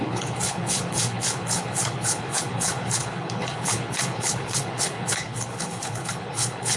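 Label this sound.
brush scrubbing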